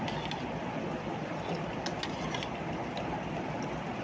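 A metal utensil clicking against a plastic bowl several times during eating, over a steady background noise.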